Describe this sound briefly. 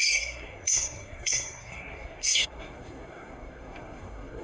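Fischer's lovebirds calling.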